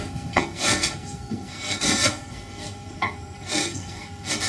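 A freshly sharpened chisel paring across the end grain of a piece of wood: about five short slicing strokes, each a brief hiss, with a couple of small clicks of the blade between them. The edge cuts cleanly, lovely and sharp.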